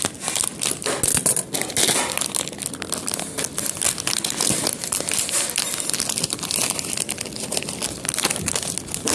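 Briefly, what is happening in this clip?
Plastic packet of craft shells crinkling and rustling as it is cut open and handled.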